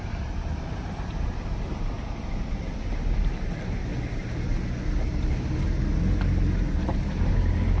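A vehicle driving over a rough, broken road: a steady engine and road rumble, a little louder in the second half, with scattered knocks and rattles.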